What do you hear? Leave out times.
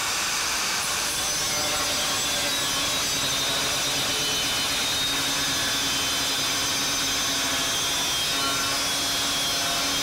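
A 4.5-inch angle grinder with a cutoff wheel starts abruptly and cuts through 1/8-inch steel plate with a loud, steady whine.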